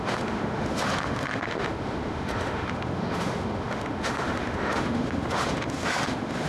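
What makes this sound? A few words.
footsteps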